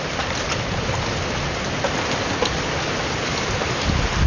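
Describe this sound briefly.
Steady rain hissing during a thunderstorm, with three brief low thumps or rumbles spread through it.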